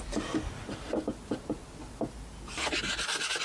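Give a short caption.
Small metal hand plane shaving the edges of a solid cherry drawer box on a wooden bench: a run of rasping strokes mixed with knocks of wood on wood.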